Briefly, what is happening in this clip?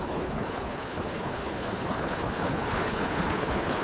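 Ocean surf breaking and washing over jetty rocks.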